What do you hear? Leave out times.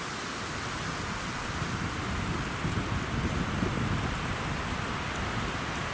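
Steady wind rushing through pine trees.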